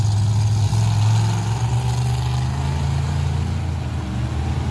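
Monster truck engine idling with a loud, steady low rumble that swells slightly about a second in.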